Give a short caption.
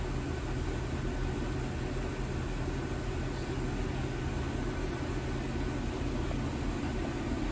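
A diesel railcar's underfloor engine idling, heard from inside the stationary carriage: a steady low hum that does not change.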